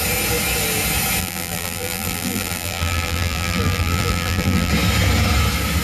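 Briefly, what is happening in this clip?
0 gauge model train running on the layout's track.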